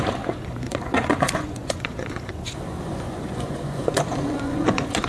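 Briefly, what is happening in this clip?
Skateboard wheels rolling on concrete, broken by sharp wooden clacks of the board: tail pops, board slaps and landings as tricks are tried on a low skatepark bench.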